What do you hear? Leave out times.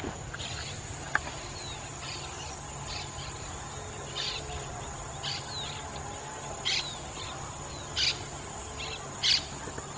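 Outdoor ambience of birds and insects.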